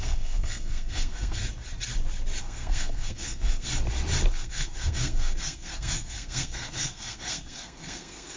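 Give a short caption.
Hand saw cutting through a fallen tree trunk in steady back-and-forth strokes.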